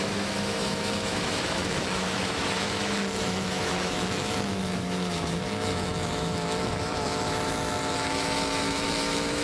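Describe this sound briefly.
Multicopter drone's electric motors and propellers whining steadily, heard up close from its onboard camera. Several pitches slide slowly up and down together as the motors speed up and slow down.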